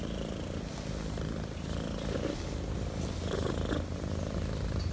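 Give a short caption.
Soft, steady purring of a Siamese-type kitten being stroked, with a couple of small clicks.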